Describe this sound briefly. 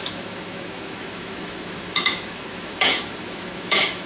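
Slotted spatula scraping and tapping stir-fry out of a nonstick wok onto a plate.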